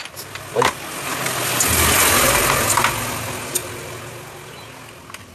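Refrigerator hermetic compressor being switched on for a test: a few clicks, then it runs with a low hum and a hiss that swells for about a second and fades away over the next two or three seconds.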